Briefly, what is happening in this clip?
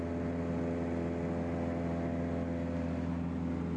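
Cessna's single piston engine and propeller droning steadily in flight, heard from inside the cabin, with steady wind and airframe hiss.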